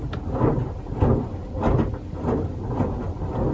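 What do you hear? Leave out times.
Hoover Axi washing machine drum turning with water in it.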